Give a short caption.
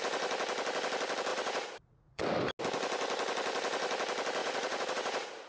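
Rapid automatic rifle fire in long, fast strings of shots.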